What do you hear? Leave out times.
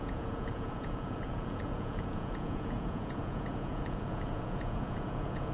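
Tractor-trailer truck running steadily at highway speed, engine drone and tyre noise on a snow-covered road heard from inside the cab, with a faint light ticking.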